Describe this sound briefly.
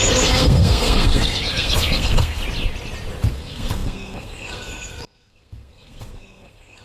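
Flies buzzing with birds chirping and trilling in the background.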